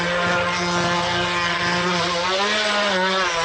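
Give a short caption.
Battery-powered RC speedboat's electric motor and propeller whining at speed on the water.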